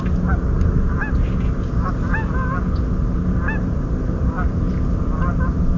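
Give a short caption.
Bass boat's bow-mounted electric trolling motor humming steadily.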